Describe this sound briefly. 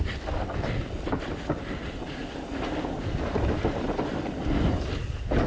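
Electric mountain bike descending a dirt trail: wind buffeting the microphone over the hiss of tyres on dirt, with the bike clattering and knocking over bumps now and then.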